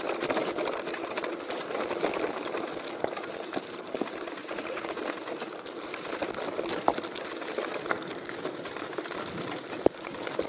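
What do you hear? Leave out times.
Mountain bike tyres rolling over loose gravel and pebbles: a steady crunching hiss with scattered sharp clicks and rattles from the bike.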